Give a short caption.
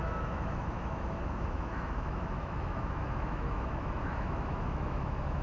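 Wind buffeting the microphone of a body-worn action camera: a steady, loud low rumble with no pitch to it.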